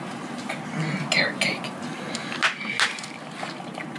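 Two sharp clicks about half a second apart near the end, from a knife knocking against a plastic cake tray while a slice of cake is cut.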